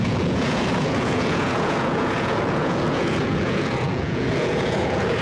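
Loud, steady jet roar of an F-35B Lightning II's Pratt & Whitney F135 engine at high thrust in a short takeoff, with the lift fan engaged as the jet climbs away.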